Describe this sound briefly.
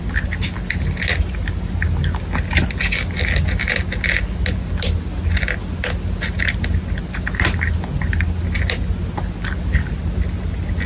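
A cat crunching dry kibble: faint, irregular crunching and clicking as it chews, with a few sharper clicks along the way.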